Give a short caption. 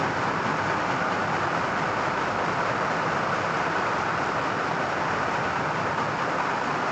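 Weaving looms running in a textile mill: a steady, loud, unbroken mechanical clatter.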